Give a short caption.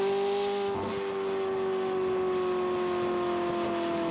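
McLaren 720S twin-turbo V8 with a non-valved titanium double X-pipe exhaust and free-flow downpipes, heard from a camera on the bumper while driving.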